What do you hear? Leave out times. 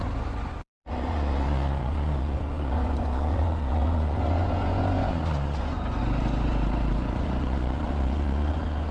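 Honda Monkey 125's single-cylinder four-stroke engine running while riding, its pitch rising and falling with speed.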